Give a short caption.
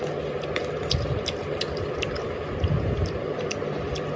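Metal spoon clicking against a ceramic bowl while scooping thick sweet fish sauce onto green mango slices: many small, irregular clicks over a steady background hum.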